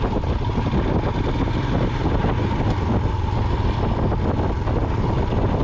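Royal Enfield Himalayan's single-cylinder engine running steadily as the motorcycle is ridden, with a constant noisy rush over it.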